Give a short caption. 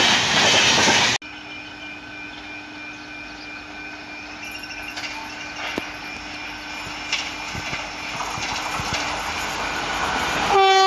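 An electric express train sounds its horn as it approaches.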